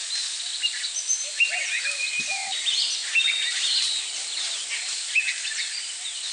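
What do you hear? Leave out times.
Countryside ambience of assorted small birds chirping and calling, over a steady high insect-like whine.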